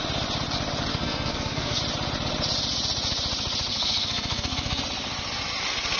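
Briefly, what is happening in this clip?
Homemade engine-driven circular sawmill running, its large blade ripping lengthwise through mahogany logs. The steady engine-and-blade noise changes abruptly several times.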